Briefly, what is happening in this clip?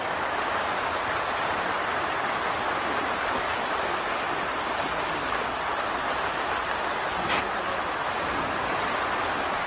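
Heavy, continuous splashing of pond water churned by a dense crowd of fish thrashing at the surface.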